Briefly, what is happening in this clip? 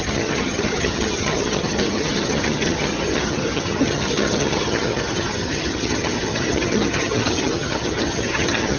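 Water pouring in a thick stream from a top-load washing machine's detergent dispenser into the drum, splashing steadily into the sudsy water as the tub fills.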